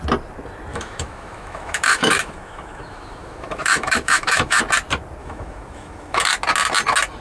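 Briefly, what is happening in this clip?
Spark igniter of a handheld gas lighter clicking rapidly in three bursts while trying to light a gas hob burner.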